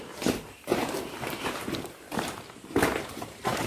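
Footsteps walking on a concrete floor, about two steps a second.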